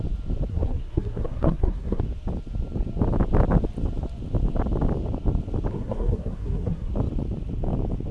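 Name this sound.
wind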